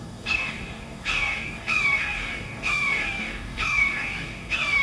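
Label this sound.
hawk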